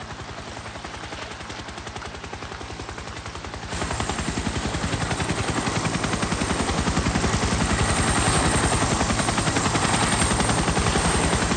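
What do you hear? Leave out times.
Helicopter rotor chopping in a rapid, steady beat, slowly growing louder.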